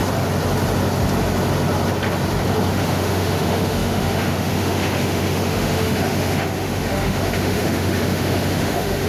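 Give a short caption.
Farm tractor's engine running steadily as it drives a pump, a constant low hum, with indistinct voices over it.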